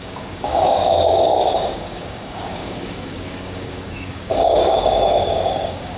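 A person snoring faintly: two snores about four seconds apart, with a softer breath between them.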